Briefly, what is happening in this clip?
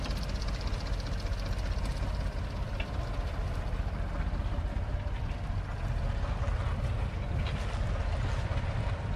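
1962 Nuffield 3/42 tractor's 2.8-litre three-cylinder diesel engine running steadily under load while pulling a plough through stubble.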